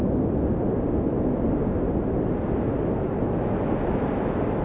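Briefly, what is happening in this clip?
Wind buffeting a phone microphone outdoors in storm weather: a loud, steady low rumble.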